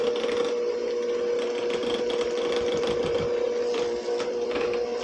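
Electric hand mixer running with a steady hum, its beaters whipping cream cheese frosting in a glass bowl.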